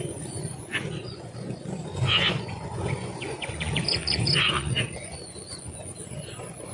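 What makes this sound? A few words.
birds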